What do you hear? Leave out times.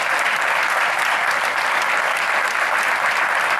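An audience applauding: many hands clapping in a dense, steady patter that holds throughout.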